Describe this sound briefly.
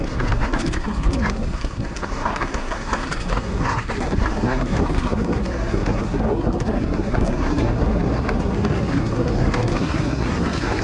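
Specialized Turbo Levo electric mountain bike riding over a rocky trail: tyres crunching and the bike clattering over rock, with wind on the microphone.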